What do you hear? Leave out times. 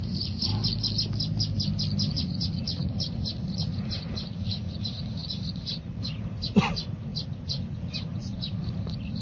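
Insects keep up a steady high-pitched drone.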